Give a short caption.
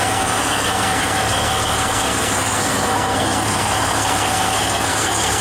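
Diesel locomotive of the Alishan Forest Railway idling steadily at close range: a constant low engine hum with a few steady higher tones above it.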